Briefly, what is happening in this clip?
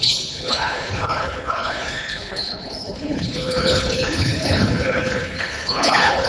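Basketball game sounds in a large gymnasium: a ball bouncing on the wooden court amid indistinct shouting and chatter from players and spectators, all echoing in the hall.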